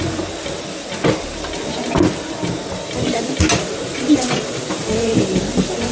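A steady hiss under several sharp knocks and clicks of kitchen utensils on a board and pan, the loudest about two seconds in.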